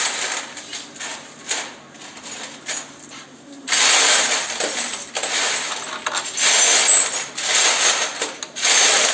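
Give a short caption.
Metal clinking and rattling from a motorcycle exhaust muffler and its fitting hardware being worked into place by hand.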